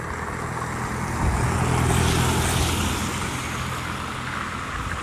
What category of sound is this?
Sound effects > Vehicles